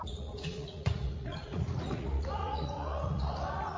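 A volleyball being struck and bouncing in a gymnasium, several sharp thuds echoing in the hall, with players' voices in the background.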